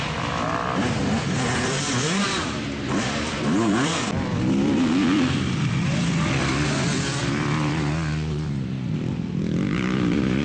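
Enduro motorcycle engines running and revving, the pitch rising and falling with the throttle over a steady running note, more than one engine at once.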